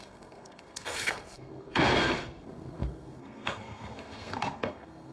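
A large kitchen knife cutting through a crunchy chocolate-and-nut bar. There is a loud scraping crunch about one and a half seconds in, then a few sharp clicks of the blade near the end.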